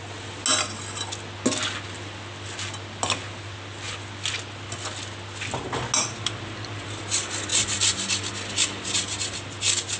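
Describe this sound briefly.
A metal spoon tossing shredded cabbage and carrot in a bowl, with two sharp clinks against the bowl.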